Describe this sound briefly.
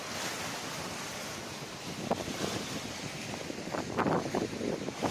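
Ocean surf breaking and washing over a breakwater and rocky shore.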